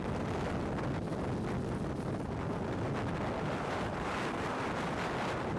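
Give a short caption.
Strong wind from a nearby tornado buffeting the microphone over the steady road noise of a moving car.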